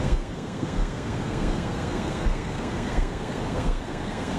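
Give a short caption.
Surf breaking on a sandy beach and wind buffeting the microphone.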